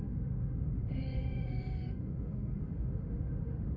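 Honda S660's mid-mounted 658 cc turbocharged three-cylinder engine and road noise heard from inside the small cabin while cruising, a steady low rumble. About a second in, a steady high-pitched tone with several overtones sounds for about a second.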